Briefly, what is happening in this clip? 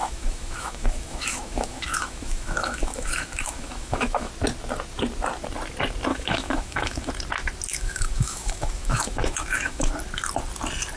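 Close-miked eating of yakgwa cookies.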